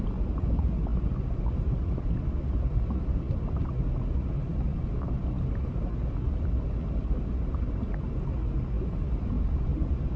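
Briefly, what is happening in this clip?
Steady underwater ambience: a deep, muffled rumble of water heard from below the surface, unchanging throughout, with scattered faint small ticks.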